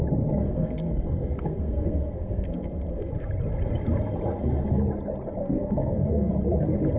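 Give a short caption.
Scuba diver breathing through a regulator underwater.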